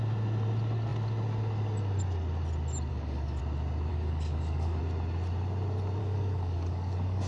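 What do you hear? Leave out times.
Small crawler bulldozer's diesel engine running steadily as it pushes dirt.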